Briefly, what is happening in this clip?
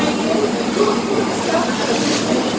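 Busy indoor market ambience: indistinct chatter of many people over a steady low hum, with a few sharp clinks and knocks scattered through it.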